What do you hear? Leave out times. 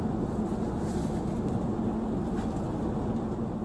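Airbus A350-900 cabin noise in flight: a steady rush of airflow and engine noise.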